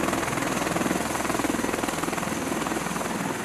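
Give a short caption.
MV-22B Osprey tiltrotors running on the flight line: a loud, steady rush of proprotor and turbine noise.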